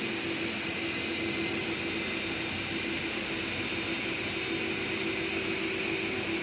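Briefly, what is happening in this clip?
Several Samsung POWERbot R9350 robot vacuums running together on carpet: a steady whir of suction fans with a low hum that dips slightly in pitch a couple of times.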